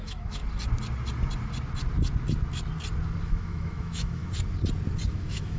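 A knife scraping the skin off a carrot in quick, even strokes, about four a second, with a short pause about halfway through.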